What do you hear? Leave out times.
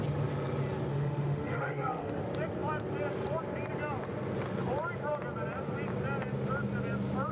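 A pack of dirt-track modified race cars running laps, their engines blending in a loud, steady drone.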